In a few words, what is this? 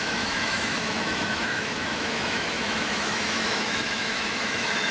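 freight train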